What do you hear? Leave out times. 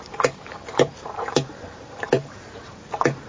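Molasses glugging out of a tipped plastic jerrycan into a plastic bucket.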